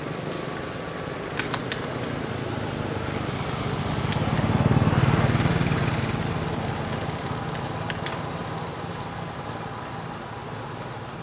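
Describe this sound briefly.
A motor vehicle passing.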